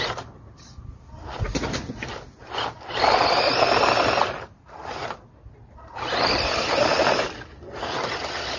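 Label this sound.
RC car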